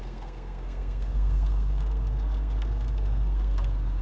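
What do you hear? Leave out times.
Rain on a car, heard from inside the cabin over a steady low engine hum.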